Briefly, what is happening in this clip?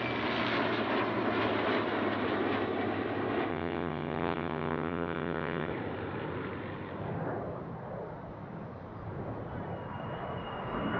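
A formation of an A-10C Thunderbolt II, an F-35A and a piston-engined propeller warbird flies past, a mix of jet roar, a propeller engine's steady drone and a thin high whine.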